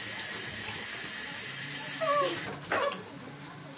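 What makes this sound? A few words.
water tap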